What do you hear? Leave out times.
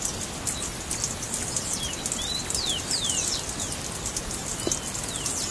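Countryside ambience: many short, high chirps that fall in pitch, scattered through a steady background.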